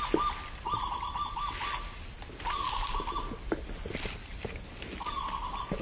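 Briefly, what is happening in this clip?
Steady high-pitched insect drone.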